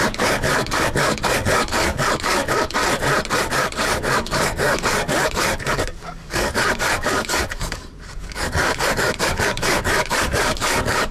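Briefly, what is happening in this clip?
Handsaw cutting through a timber board.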